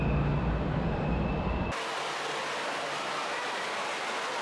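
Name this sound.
rushing water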